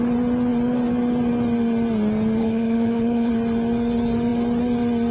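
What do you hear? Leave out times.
Quadcopter's electric motors and propellers humming steadily in flight, heard from on board with a rush of prop wash and wind.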